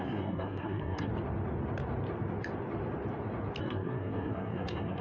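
Chewing and mouth sounds of a person eating fish and rice by hand: soft wet clicks and smacks about once a second over a steady background hiss.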